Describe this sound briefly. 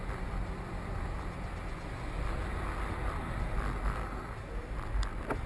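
Steady road and engine noise of a car driving on a wet road, heard from inside the cabin, with tyre hiss over a low rumble.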